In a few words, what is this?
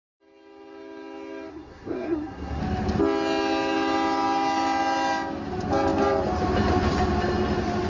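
train horn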